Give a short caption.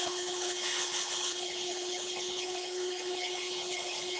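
MECO cordless handheld vacuum cleaner motor spinning up.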